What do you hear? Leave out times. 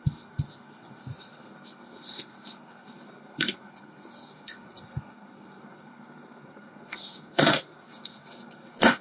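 Tissue rubbing and scratching over small plastic model parts, wiping off a dried clay-based wash. Scattered light clicks and a few sharper knocks come as the parts and tools are handled on the cutting mat.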